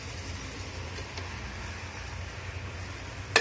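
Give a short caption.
Sliced mushrooms tipped from a plate into an aluminium pressure cooker.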